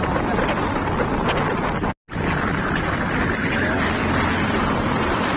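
Wind rushing over the microphone of a moving motorcycle, with the bike's engine and road noise beneath it; the sound cuts out completely for a moment about two seconds in.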